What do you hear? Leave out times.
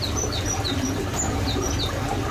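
Steady trickle of running water.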